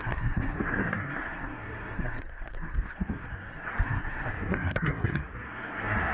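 Whitewater rapid rushing and churning around a kayak, with repeated sharp splashes of waves, paddle and hull as the boat is knocked sideways in the rapid.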